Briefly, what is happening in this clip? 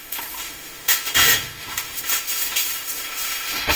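Metal muffin tin being handled on a countertop.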